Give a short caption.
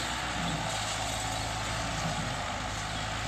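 Massey Ferguson 385 tractor's diesel engine working hard under heavy load, dragging a sand-laden trolley through mud, with an excavator's engine running alongside.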